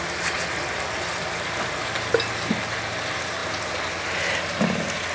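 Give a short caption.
Soft, steady sizzle of vegetables sautéing in oil in a clay pot, with a few light clicks and knocks as tomatoes are cut with a knife and dropped into a glass blender jar.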